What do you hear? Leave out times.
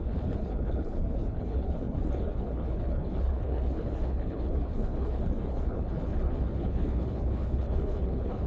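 Hino heavy tractor-trailer truck driving on the expressway, heard from inside the cab: a steady drone of engine and road noise with no changes.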